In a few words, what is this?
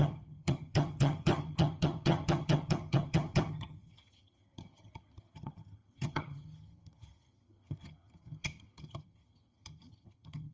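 hammer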